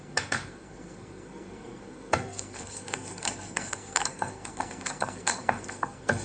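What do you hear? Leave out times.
Kitchen utensils knocking, clinking and scraping irregularly.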